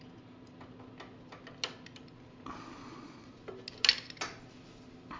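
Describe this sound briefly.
Sharp metallic clicks and clinks of pliers on a carburetor's fuel inlet as a fuel line is fitted back on, with short scraping rustles between.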